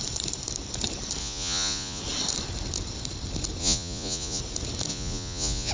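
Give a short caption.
Bicycle ride heard through a bike-mounted camera: crackling, rattling road noise full of small clicks, with a low rumble underneath.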